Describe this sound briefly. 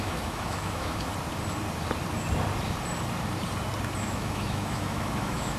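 Garden fountain bubbling and splashing steadily over a rock.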